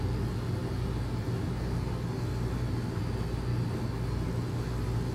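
Electric dog clippers running with a steady, unbroken buzzing hum while they trim a small dog's face.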